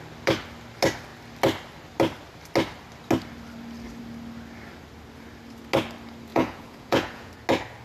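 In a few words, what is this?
axe chopping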